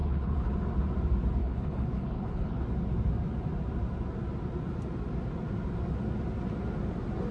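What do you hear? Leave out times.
Car wash tunnel equipment running, heard from inside the car as a steady rushing noise.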